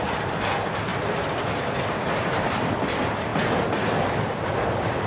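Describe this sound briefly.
Intermodal freight cars rolling past: a steady rumble of steel wheels on rail, with rapid clicking as the wheels pass over the rail joints.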